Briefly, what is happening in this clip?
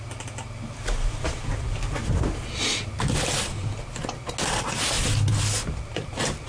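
A cardboard shipping case being handled and turned on a table.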